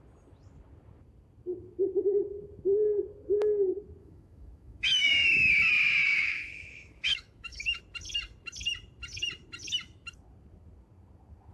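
An owl gives a few low hoots. Then an eagle lets out a loud, high scream lasting about two seconds, followed by a run of short, high piping calls, about two a second.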